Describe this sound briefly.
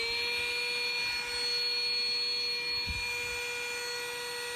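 HAN RIVER HRXCQ03WT cordless stick vacuum's motor running with a steady whine. After a brief break it starts up again, its whine rising in pitch and settling to a steady high whine.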